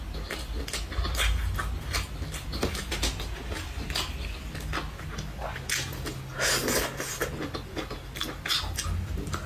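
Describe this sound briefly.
Close-miked chewing and wet mouth sounds of a person eating saucy grilled skewers: many soft smacks and clicks, with a few louder, longer bursts.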